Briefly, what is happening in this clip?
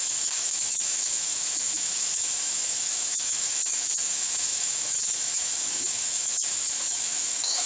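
Diced peppers, onion and garlic sizzling in a hot carbon-steel wok, with a metal spatula scraping and clacking against the wok as they are stir-fried.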